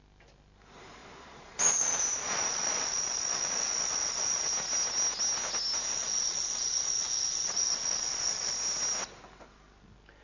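Steam gun of a dry cleaner's spotting table blowing steam onto a peroxide-treated spot on a garment: a loud hiss with a steady high whistle. It starts about one and a half seconds in and cuts off sharply about seven seconds later.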